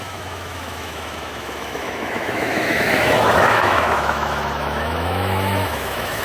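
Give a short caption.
2006 Kawasaki ZX-6R's inline-four running through a stock exhaust with one baffle removed. It accelerates through the gears as it approaches.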